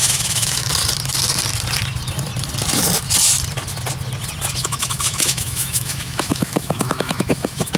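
Rustling and scraping from hands working dry soil and scattering grain, with a few sharp clicks, then a fast, even run of clicks, about eight a second, from about six seconds in.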